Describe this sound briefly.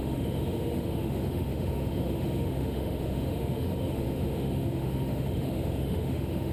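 Cessna 175's piston engine and propeller running steadily in flight, heard from inside the cockpit.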